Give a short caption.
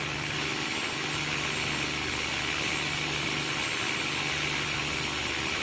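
Cummins KTA19 marine diesel, a turbocharged in-line six, running loud through its exhaust stack.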